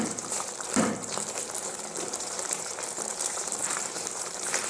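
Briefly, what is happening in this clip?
Tomato pizza sauce sizzling steadily in a nonstick pan as it cooks down, with a wooden spatula scraping and knocking against the pan now and then as it is stirred.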